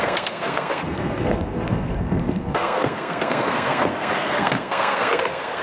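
Stunt scooter riding skatepark ramps: a rolling rumble of the wheels on the ramp surface, broken by repeated sharp clacks and bangs as the wheels and deck hit the ramps and coping. The rumble is heaviest from about a half to two and a half seconds in.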